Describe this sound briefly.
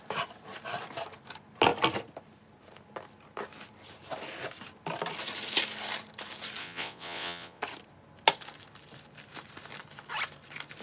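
Cosmetics gift-box packaging being unpacked by hand: paper and tissue paper rustling, with scattered clicks and scrapes from box lids and small cases being handled.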